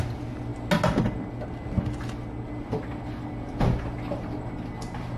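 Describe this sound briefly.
Kitchen sink tap running.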